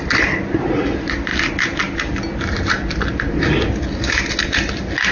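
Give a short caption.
A metal spoon scraping out the inside of a slit green chili.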